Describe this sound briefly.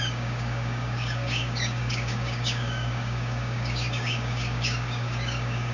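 Pet parrot chattering quietly: scattered short chirps and clicks, some in quick runs, over a steady low hum.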